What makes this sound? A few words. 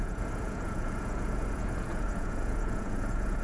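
car engine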